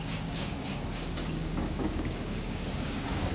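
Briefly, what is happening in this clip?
City bus running with a steady low engine rumble and hum.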